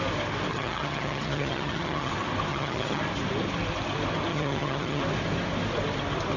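Steady babble of many people talking at once in an exhibition hall, with no single voice standing out.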